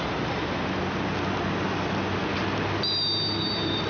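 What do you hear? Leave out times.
Steady outdoor traffic noise with a low engine hum from passing road vehicles.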